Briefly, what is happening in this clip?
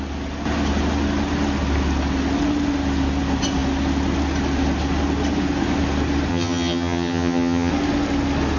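Komatsu PC130F-7 hydraulic excavator's diesel engine running at a steady pitch as the machine moves through shallow river water.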